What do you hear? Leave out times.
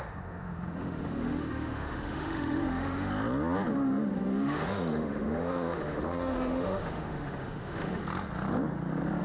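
Enduro dirt bike engine revving as it is ridden over a rough trail, its pitch rising and falling again and again as the throttle is opened and closed. Scattered knocks and rattles from the bike over the bumps.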